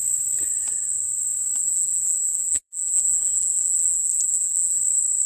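Steady high-pitched chorus of crickets chirring outdoors. It drops out for an instant about halfway through.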